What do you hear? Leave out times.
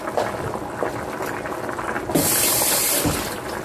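Pot of tinolang manok (chicken soup) boiling on the stove, a steady bubbling with scattered pops.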